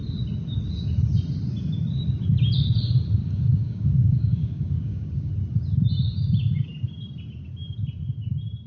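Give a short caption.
A small songbird singing repeated short phrases of high notes that step downward, over a steady low rumble.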